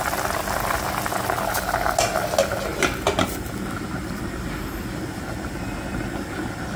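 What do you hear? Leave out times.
Pot of red snapper in tamarind water boiling, a steady bubbling.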